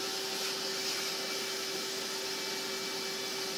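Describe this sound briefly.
High-suction shop vacuum feeding the table saw's rear dust port, running steadily with a constant whine over a rushing hiss.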